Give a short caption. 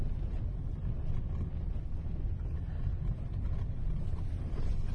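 Steady low rumble of a car driving, heard from inside the cabin: engine and tyre noise, with wind buffeting the microphone.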